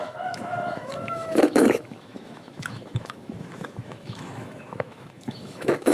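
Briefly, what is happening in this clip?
Close-up eating sounds.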